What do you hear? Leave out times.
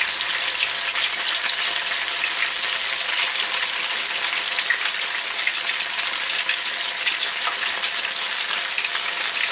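Strauben (funnel-cake) batter deep-frying in canola oil at 350 °F: a steady sizzle with scattered small crackles and pops.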